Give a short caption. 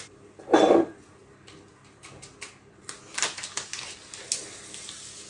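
Paper sachets of flan and cuajada powder being handled, torn and shaken out into a small glass bowl.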